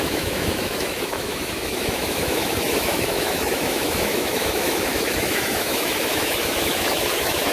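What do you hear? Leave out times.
Ocean surf washing in and running up the sand, a steady rush of breaking waves.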